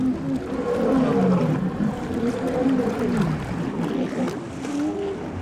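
A herd of walruses calling over one another: many low calls that bend up and down in pitch, with a few sharp clicks among them.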